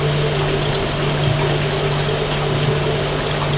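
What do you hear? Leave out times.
Domestic cat crunching dry cat food, scattered short sharp crunches that sound like chewing bones, over a steady low hum.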